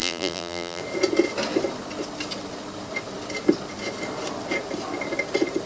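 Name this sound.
cockatiel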